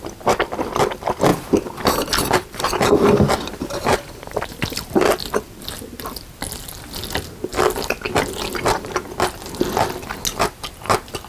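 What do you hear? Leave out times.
Close-miked eating of creamy carbonara spaghetti.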